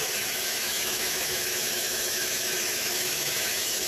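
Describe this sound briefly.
Shower running into a bathtub: a steady hiss of water spray.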